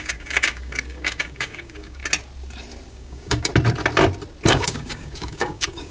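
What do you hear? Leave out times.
Small metallic clicks and rattles of a sewing-machine servo motor's mounting screws, washers and bracket being handled and fitted under the table.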